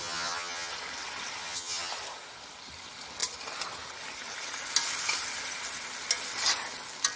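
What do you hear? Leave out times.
Chicken and potato curry sizzling as it is fried down in a large metal karai, with a spatula stirring and scraping through it and scattered clicks of metal on the pan.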